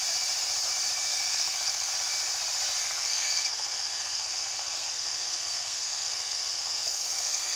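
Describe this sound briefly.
Large vertical band saw running.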